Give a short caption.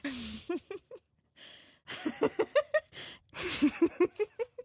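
Repeated bouts of human laughter, each a quick run of ha-ha pulses, with short pauses between the bouts.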